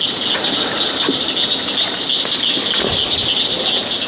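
Steady, high-pitched nighttime chorus of calling frogs and insects around a pond, with a few faint clicks from hands working along a trot line in a boat.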